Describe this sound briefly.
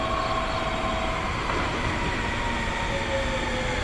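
Electric train slowing as it comes into the station.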